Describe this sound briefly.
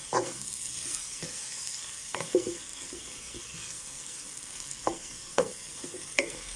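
Chopped vegetables, mushrooms, beef and freshly added tomatoes frying in a pan with a steady sizzle.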